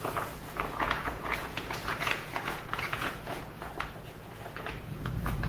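A piping bag full of pastry cream crinkling and rustling in the hands as it is twisted and squeezed to push the cream down toward the tip, in quick irregular crackles.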